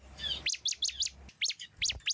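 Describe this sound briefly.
Bar-winged prinia (ciblek) singing loudly.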